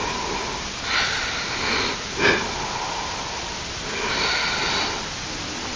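A person breathing close to the microphone: two slow, breathy exhalations about three seconds apart, with a brief sharp nasal sound between them, the loudest moment of the stretch.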